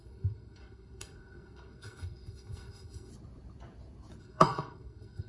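Silicone spatula folding thick cake batter and almond meal in a glass bowl: soft scraping and squelching with a few light taps, a low thump about half a second in, and one sharper knock about three-quarters of the way through.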